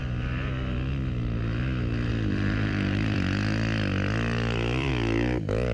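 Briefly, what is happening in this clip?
Dirt bike engine running under way.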